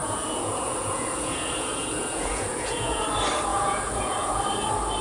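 Steady high-pitched chorus of insects chirring outdoors, with faint short distant tones beneath it.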